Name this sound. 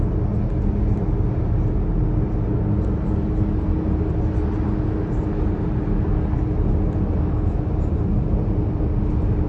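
siren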